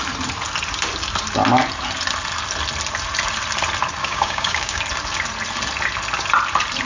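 Flour-dusted pieces of sweet lips fish sizzling in hot oil in a wok, as more pieces are laid in to fry until crispy. A steady hiss is dotted with crackles and occasional sharper pops, the loudest about a second in and again a second before the end.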